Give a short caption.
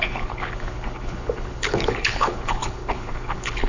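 Close-miked eating of cold soybean-broth noodles.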